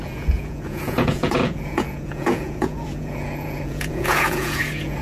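Kitchen knife on a cutting board as salad peppers are picked up and cut: several short, sharp knocks of the blade and the peppers against the board, with a brief slicing swell about four seconds in.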